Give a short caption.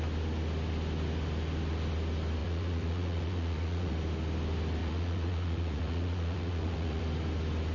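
Cessna 172RG Cutlass's four-cylinder Lycoming engine and propeller running steadily in cruise, heard inside the cabin as an unchanging low hum under an even rushing hiss.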